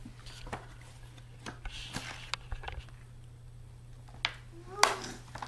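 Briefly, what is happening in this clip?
A toddler handling a picture book on a wooden floor: scattered light knocks, taps and rustles, with a few brief soft vocal sounds from the child, over a low steady hum.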